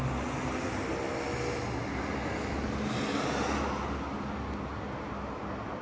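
Mercedes-AMG GT R's twin-turbo V8 running steadily at low revs as the car manoeuvres at parking speed, its pitch shifting only slightly.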